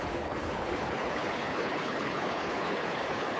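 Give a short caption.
Steady rushing of river water flowing over rocks, an even noise with no breaks.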